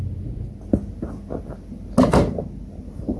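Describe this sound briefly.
Five or so irregular knocks and thumps.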